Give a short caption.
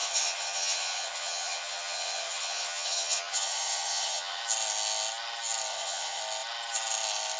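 Scroll saw running and cutting through a small piece of wood, a steady motor whine under the rasp of the blade.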